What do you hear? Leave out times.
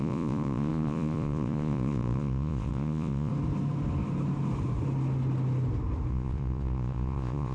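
Motorcycle engine running at road speed with wind and road noise rushing past. Its note steps up and down in pitch several times.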